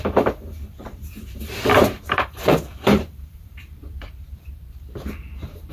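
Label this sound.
CD cases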